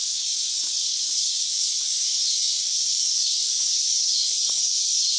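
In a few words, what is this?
hog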